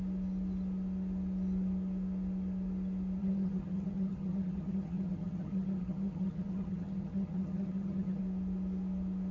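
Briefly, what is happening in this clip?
A parked small vehicle idling with a steady, unchanging low hum and a low rumble beneath it.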